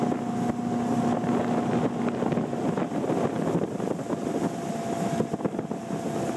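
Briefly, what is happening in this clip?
Old ski boat's engine running steadily under way, with a steady hum through the noise of the moving boat and wind buffeting the microphone.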